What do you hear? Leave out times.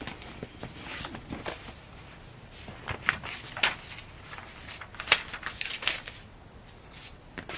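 Objects being handled and moved about.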